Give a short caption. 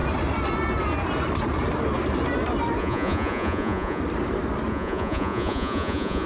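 Narrow-gauge railway passenger carriages rolling past close by: a steady rumble with scattered clicks from the wheels on the track.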